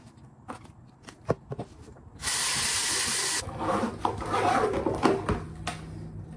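Toiletries clicking and knocking on a bathroom counter, then a single hiss of spray lasting about a second, followed by rustling as a toiletry bag is handled.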